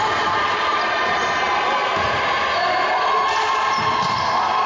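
Basketball being dribbled on a hardwood gym court during play, against a steady din that fills the hall.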